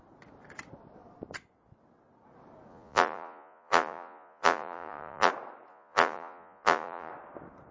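Glock 42 .380 ACP pocket pistol firing six shots in a steady string, about one every 0.7 seconds, each a sharp report with a short ringing tail. A few light clicks come in the first two seconds, before the shooting starts.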